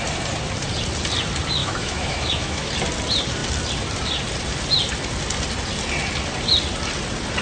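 Steady hiss of asparagus and peppers sizzling on a gas grill, with a songbird calling over it in short high chirps about once a second.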